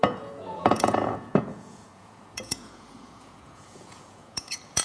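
Ceramic plates and cutlery clattering on a counter: a cluster of knocks and clinks about a second in, then a few single sharp clinks near the end.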